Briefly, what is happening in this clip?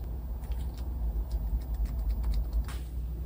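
Soft rustling and light tapping of gloved hands shaping peanut butter cookie dough and setting it down on a parchment-lined baking tray, many small irregular sounds over a low steady hum.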